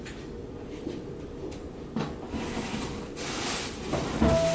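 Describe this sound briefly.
A few light taps.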